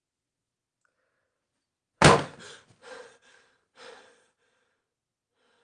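A sudden loud bang, like a heavy slam or thud, about one and a half seconds in, followed by a few short, sharp breaths from a startled man.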